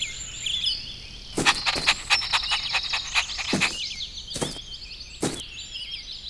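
Birds chirping and twittering faintly in a background birdsong ambience, with several short soft taps scattered through it.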